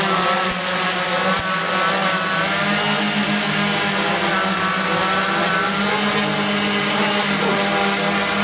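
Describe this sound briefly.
Hexacopter's six brushless motors and 11x5-inch propellers running as it hovers low. It makes a steady, loud buzz whose pitch keeps wavering up and down as the motor speeds shift to hold position.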